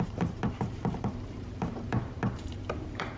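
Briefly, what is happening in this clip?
Irregular clicks and taps of a small hand driver and gloved hands on the 7 mm bolts and plastic housing of a mass airflow sensor as the bolts are unscrewed.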